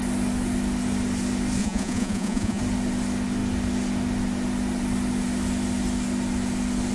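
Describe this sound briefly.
Hands massaging a bare back: faint, soft rubbing of palms and fingertips over skin, coming and going in irregular swishes. Under it runs a steady low hum, the loudest thing heard.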